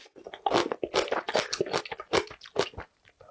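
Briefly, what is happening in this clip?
Close-up eating sounds of spicy noodle soup: irregular slurps of broth and noodles from a plastic ladle spoon, and chewing, with a few short clicks between them.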